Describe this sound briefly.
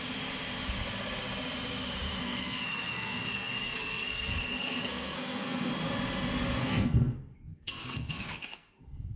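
Cordless drill boring through a timber floor sheet with a hole saw.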